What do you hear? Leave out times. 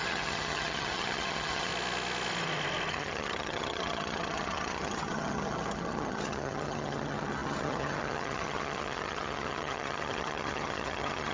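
Cummins ISC straight-six diesel engine idling steadily, heard up close in the open engine bay.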